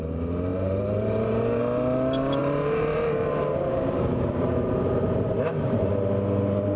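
Yamaha XJ6 motorcycle's inline-four engine, heard from the rider's seat, pulling up through the revs and then holding a steady pitch under wind noise. The sound fades in at the start.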